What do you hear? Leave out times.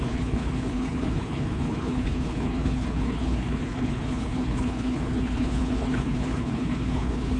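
Steady low mechanical hum with one constant tone, and a few faint clicks over it.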